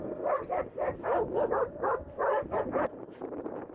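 Several dogs barking and yipping in a rapid string of short calls while raw meat is handed out to them, the calls thinning out and quietening near the end.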